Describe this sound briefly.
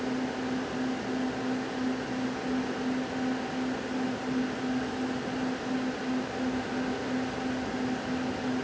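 Steady hum of a passenger train carriage's onboard equipment while the train stands at the platform, heard from inside the carriage, with one strong low tone that pulses gently.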